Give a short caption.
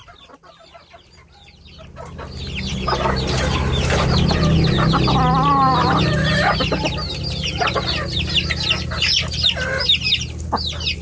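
Backyard chickens feeding: chicks peeping in many short falling chirps.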